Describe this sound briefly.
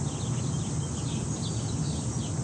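Outdoor ambience: a steady, high-pitched insect chorus with many short, high bird chirps scattered through it, over a steady low rumble.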